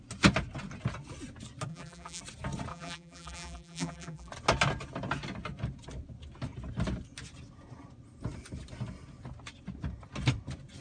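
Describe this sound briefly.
Irregular clicks, knocks and rustles of plastic wiring-harness connectors being plugged into a car radio and the metal-cased radio being slid into the plastic dash opening, over a low steady hum.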